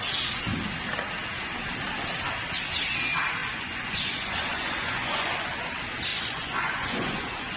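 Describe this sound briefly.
Automatic case packer running: a pneumatic gripper head lifting 5-litre oil bottles into cartons, over a steady machine din with repeated short hisses of air and clacks.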